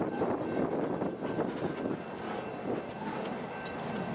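Freight train rolling slowly past: steel wheels on the rails of the loaded flatcars, with the diesel engine of EMD GP9 locomotive 100 drawing near. A faint steady high whine runs under the rumble.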